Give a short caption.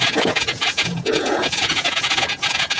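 Cloth rustling and rubbing as hands smooth and arrange a shirt on a padded ironing board.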